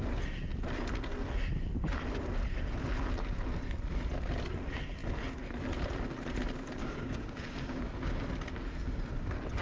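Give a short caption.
Mountain e-bike riding fast down a dirt trail: tyres rolling over dirt with the bike rattling and knocking over bumps, under heavy wind buffeting on the microphone.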